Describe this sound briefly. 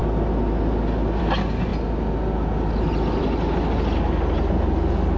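Bobcat E26 mini excavator running steadily.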